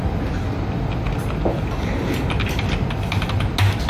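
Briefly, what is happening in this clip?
Scattered clicks of typing on a computer keyboard and clicking a mouse, over a steady low background hum.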